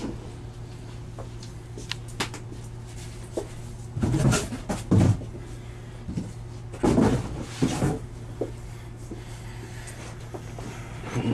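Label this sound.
cardboard box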